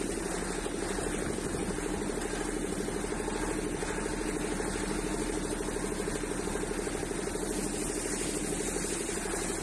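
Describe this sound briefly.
Vehicle engine running with steady road noise, heard from inside the cab while driving slowly on a rough dirt track.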